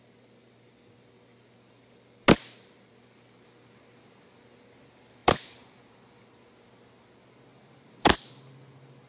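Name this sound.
BB gun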